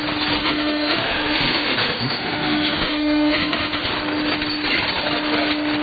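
Shortwave AM reception of a weak broadcast signal on 6100 kHz: mostly hiss and static that rises and falls with fading. A steady low whistle cuts in and out several times.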